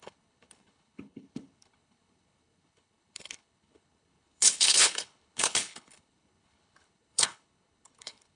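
Clear slime with metallic red swirls being squeezed, stretched and poked by hand in a plastic tub: a scattered series of short squishy crackles, the loudest two longer ones about four and a half and five and a half seconds in.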